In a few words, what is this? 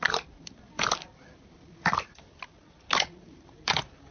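slime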